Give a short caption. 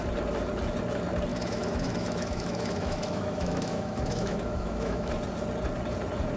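Bench drill press running steadily, its spinning head stripping the bark off a small pine stick pressed against it.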